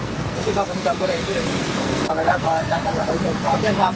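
A person talking, with steady road traffic noise behind.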